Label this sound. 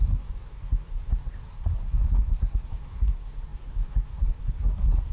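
camera handling noise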